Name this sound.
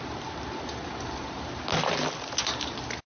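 hammer strike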